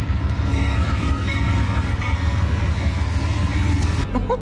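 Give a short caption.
Diesel locomotives of a passing freight train, a loud steady low rumble.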